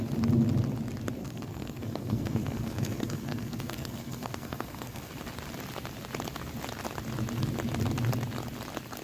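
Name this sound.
thunderstorm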